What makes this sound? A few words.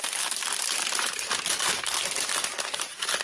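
wrapping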